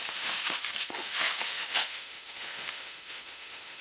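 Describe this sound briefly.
Plastic bubble wrap crinkling and crackling as it is handled and pulled open by hand.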